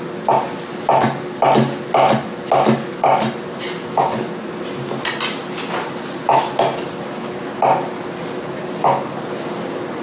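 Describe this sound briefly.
Kitchen knife chopping chicken on a cutting board: a series of sharp knocks of the blade striking the board.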